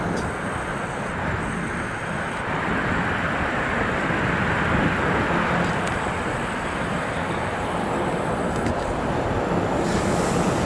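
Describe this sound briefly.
Steady road traffic noise from cars on the surrounding roads, swelling a couple of times as vehicles pass, with wind rumbling on the microphone.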